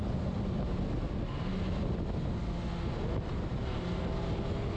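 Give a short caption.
Honda CBR600RR's inline-four engine running at a steady freeway cruise, under heavy wind rush on the microphone.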